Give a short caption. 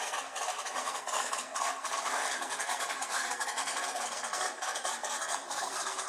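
Small loudspeakers built into a miniature model car, playing loud and heavily distorted.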